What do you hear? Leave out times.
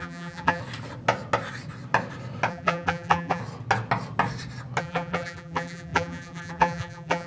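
Someone writing by hand on a surface.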